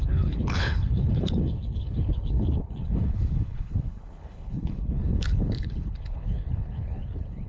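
Wind buffeting the microphone outdoors as a steady, uneven low rumble, with a faint voice about half a second in and a couple of sharp clicks.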